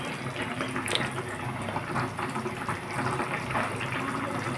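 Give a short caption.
Chicken curry bubbling as it simmers in an open pan: a steady crackle of small pops that grows slightly louder, with one sharp click late on.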